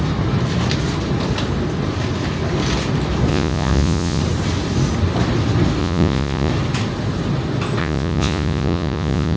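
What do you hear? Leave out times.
Running noise heard from inside a passenger coach of the KA Argo Cheribon intercity train: a steady low rumble of wheels on rail with scattered clicks and knocks, as the train runs into its final station.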